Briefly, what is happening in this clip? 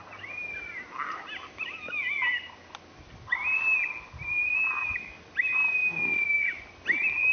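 Coyote distress yelps: about eight drawn-out high-pitched calls in a row, each arching and several breaking off with a falling tail.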